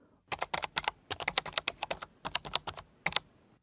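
Typing on a computer keyboard: quick key clicks in short uneven bursts, starting about half a second in and stopping shortly before the end.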